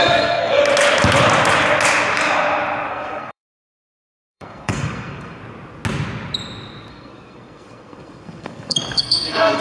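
Basketball practice in a reverberant gym: a ball bouncing on the hardwood floor among players' voices and short sneaker squeaks, then a second of dead silence about three and a half seconds in. After it come two single ball bounces about a second apart, each echoing around the gym.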